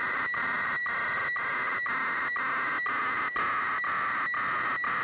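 HF radiofax (weather fax) signal received on 4.316 MHz through a shortwave receiver: a steady whistle over a hissing, warbling band of tones, broken by a brief dip about twice a second as each scan line is sent.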